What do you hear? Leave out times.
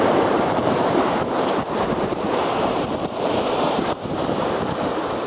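Sea waves breaking and washing over shore rocks, a steady rushing, with strong wind buffeting the microphone.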